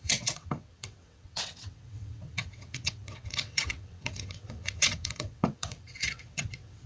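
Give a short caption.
Plastic LEGO bricks clicking and snapping together as pieces are handled and pressed onto a model car: irregular sharp clicks.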